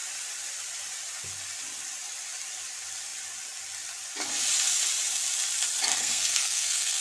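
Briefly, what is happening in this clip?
Masala sizzling in oil in a metal kadhai, with a metal spatula scraping and clicking against the pan as it is stirred.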